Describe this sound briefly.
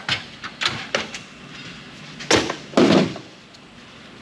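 Handling noise from an old PC's sheet-metal case and its wiring being pulled out.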